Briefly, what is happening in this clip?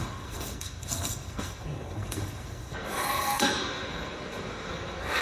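A gloved hand rubbing and wiping across a cast-iron jointer table.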